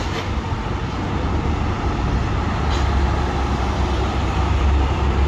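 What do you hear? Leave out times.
Metro Trains Melbourne X'Trapolis 100 electric suburban train approaching along the platform: a steady rumble that grows gradually louder, with a few faint clicks.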